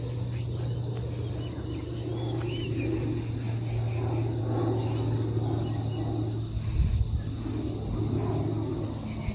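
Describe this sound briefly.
Insects singing in a steady, unbroken high-pitched drone, over a steady low hum and some low rumble.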